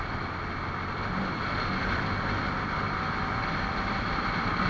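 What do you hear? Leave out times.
Yamaha R15's single-cylinder engine running under way, with wind noise on the microphone.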